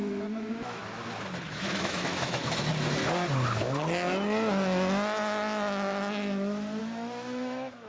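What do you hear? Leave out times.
Ford Escort Mk2 rally car engine revving hard, its pitch climbing and dropping again and again as it changes gear.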